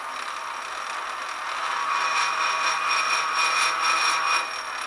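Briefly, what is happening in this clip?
Metal lathe running at about 200 RPM while a parting tool cuts into the spinning workpiece.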